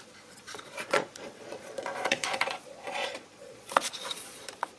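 Multimeter probe tips scraping and rubbing as they are worked into the pins of an engine wiring-harness connector, with a few small, sharp clicks along the way.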